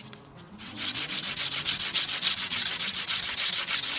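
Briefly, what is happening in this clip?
Parts of an old wooden bench plane rubbed fast back and forth on sandpaper over a flat tile, a rasping scrape as the rust is sanded off. It comes in several runs of quick strokes with short pauses between.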